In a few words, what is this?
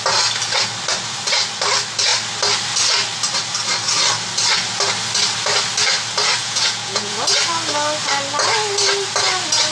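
stirring pan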